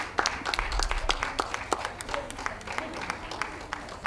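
Audience applauding, a scatter of sharp individual claps that thins out in the second half.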